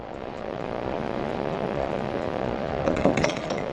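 Light clinks of a glass mustard jar and a metal fork against a small ceramic bowl as whole grain mustard is added to mayo and stirred in. A soft steady hiss fills the first few seconds, then a quick flurry of clinks comes near the end.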